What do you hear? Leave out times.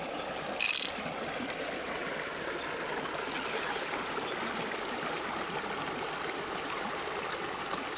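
Steady rush of flowing stream water, with three sharp clicks spread through it.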